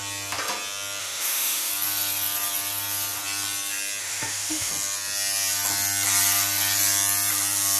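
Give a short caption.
Corded electric hair clippers with a guide comb buzzing steadily as they are run through short hair, with a few brief clicks from handling.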